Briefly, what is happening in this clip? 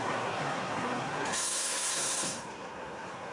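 Metal lathe running steadily while a threading bar cuts an internal 1-inch BSP thread in a cast plate.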